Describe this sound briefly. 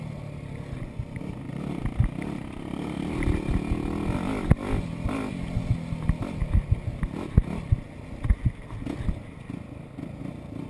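Dirt bike engine revving up and down while riding a rough trail.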